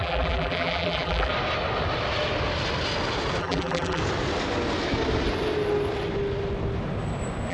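Jet engines of an Air Canada Boeing 777 on final approach: a steady rushing roar with a faint whine that slowly drops in pitch as the airliner passes. A thin high whine joins near the end.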